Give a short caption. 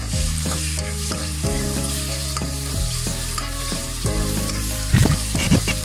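Sliced onions sizzling in hot oil in a steel pan as they are stirred with a spatula.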